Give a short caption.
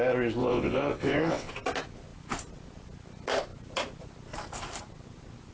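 Sharp plastic clicks and snaps from a Spektrum DX6i radio transmitter being handled while its batteries are changed, about eight clicks spread irregularly through.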